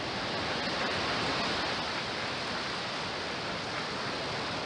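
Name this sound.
rocket engine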